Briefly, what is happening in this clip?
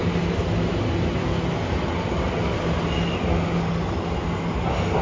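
Steady rumble and low hum of a Ginza Line subway train running in the underground station.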